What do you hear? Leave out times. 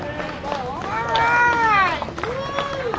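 Spectators' voices cheering a runner in.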